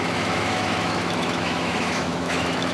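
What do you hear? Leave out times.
Steady low mechanical hum of machinery running, with a few light clicks.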